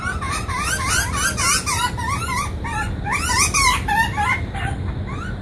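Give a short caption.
Young butcherbirds begging for food.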